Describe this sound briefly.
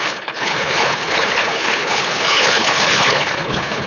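Heavy rain falling on a car's roof and windscreen, heard from inside the car as a dense, crackling patter that swells and eases.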